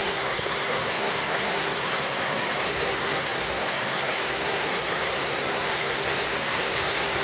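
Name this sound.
stream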